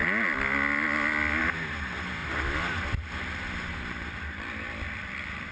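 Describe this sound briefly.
Honda motocross bike engine revving up and falling away again and again as the rider accelerates and backs off around a dirt track, heard close from an on-board camera with wind noise. A few sharp thumps break in.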